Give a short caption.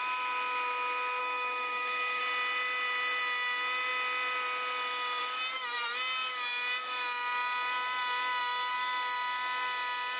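Cordless vacuum running with a steady hiss.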